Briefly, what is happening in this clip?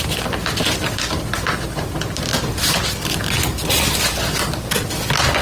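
A sheet of recycled paper being folded and creased by hand into triangles: irregular crinkling and rustling of paper.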